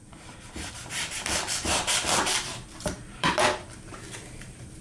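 A knife scraping and slitting through paper packets of powdered sauce mix on a wooden counter, a run of short rasping strokes. A louder, sharper scrape or rip comes about three and a half seconds in as a packet is opened.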